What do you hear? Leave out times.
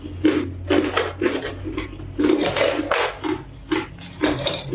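Crushed ice being bitten and chewed close to the microphone.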